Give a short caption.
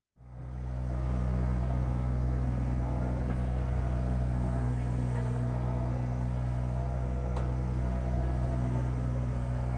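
Skid steer loader's engine running steadily while it carries a log on its pallet forks.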